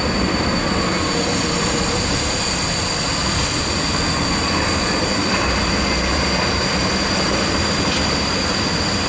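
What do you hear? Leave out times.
Heavy diesel dump truck traffic rumbling steadily, with a steady high thin whine running above the rumble.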